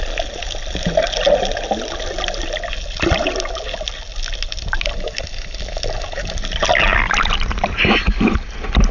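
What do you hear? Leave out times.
Seawater splashing and sloshing against an action camera as it bobs in and out of the water.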